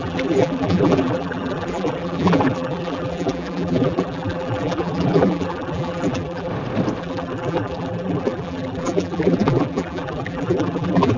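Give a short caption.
Heavy rain hitting a car's roof and windshield, heard from inside the car: a steady wash of noise packed with dense, irregular drop strikes.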